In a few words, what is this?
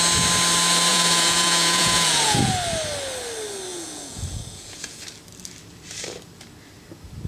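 vacuum cleaner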